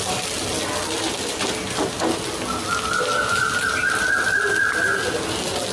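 Ladle spreading dosa batter in circles on a tawa, with a couple of faint scrapes about one and a half seconds in. About two and a half seconds in, a thin whistling tone starts in the background and holds for nearly three seconds, rising slightly.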